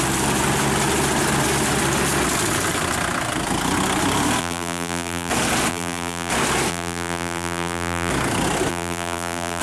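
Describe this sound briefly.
Kubota tractor's diesel engine running under load as it drags steel cage wheels and a levelling board through paddy mud, the engine note shifting up and down several times.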